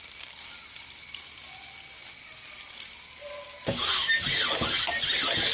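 Metal wall-mounted garden hose reel being cranked by hand to wind up the hose, starting suddenly about four seconds in: a loud rattling and clattering with repeated knocks as the drum turns. Before that, only a faint steady background.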